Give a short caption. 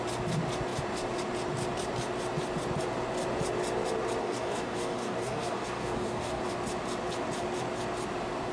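Steady hum of a bench fan under faint brushing and scratching from a cleaning brush being worked.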